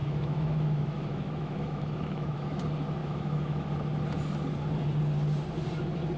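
Lorry diesel engine ticking over at low revs, heard from inside the cab as a steady low hum over a rumble, easing a little about five and a half seconds in.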